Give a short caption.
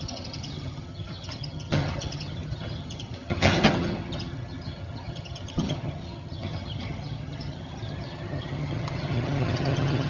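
Distant garbage truck working along the street.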